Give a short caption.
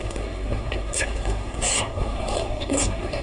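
Close-up eating sounds: a metal spoon clinking and scraping against a stone mortar bowl of fried tofu in broth, crackers being broken and crunched, and chewing, as a string of short sharp clicks and crackles over a steady low hum.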